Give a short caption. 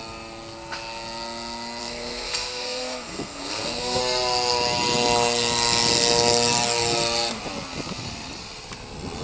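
Giant-scale RC airplane's 25cc gas engine, converted from a Cub Cadet (Stihl) string trimmer, running in flight. Its note swells and bends in pitch as the plane makes passes.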